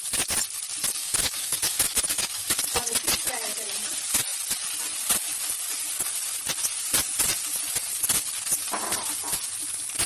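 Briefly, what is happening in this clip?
Sliced onions sizzling in hot oil with mustard seeds in a stainless-steel kadhai, stirred with a metal spatula. Frequent sharp clicks sound over the steady hiss.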